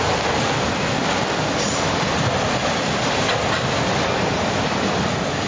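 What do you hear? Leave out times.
Autorack freight cars rolling past: a steady rumble of steel wheels on the rails, with occasional light clicks.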